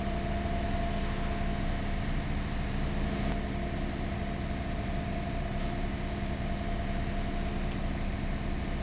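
A trawler yacht's twin inboard engines running steadily under way, an even drone with a constant hum.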